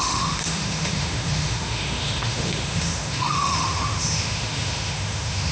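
A cat crunching dry kibble from a foam tray: faint, sparse clicks over a low steady hum. Two short even-pitched calls stand out in the background, one at the start and one a little past halfway.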